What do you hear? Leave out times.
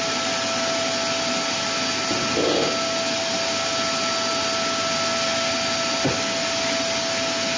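Vacuum cleaner running steadily with a high motor whine and a few brief knocks from the wand.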